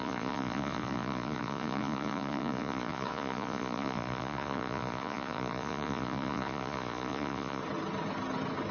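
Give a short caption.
The small electric motor of a homemade miniature tractor running steadily.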